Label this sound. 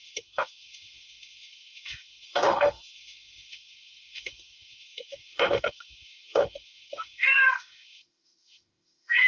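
frying pan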